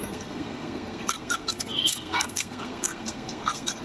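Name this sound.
garlic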